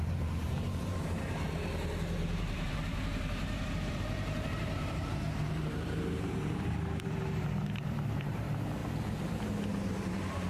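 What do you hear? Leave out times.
Sports car engines running at low revs as cars move past slowly. The engine note holds steady.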